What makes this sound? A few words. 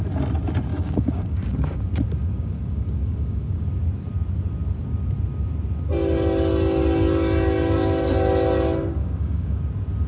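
train horn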